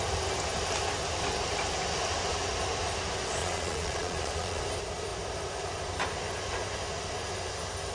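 Jet engines of an Airbus A330-200 running as the airliner moves on the runway at the start of its departure, heard at a distance as a steady rushing noise. A small knock about six seconds in.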